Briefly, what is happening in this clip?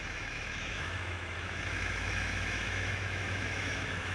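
Polini two-stroke paramotor engine running steadily in flight. It gets louder.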